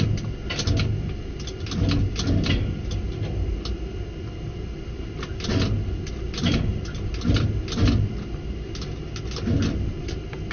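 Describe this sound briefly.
Steady low machinery rumble with irregular sharp clicks and knocks.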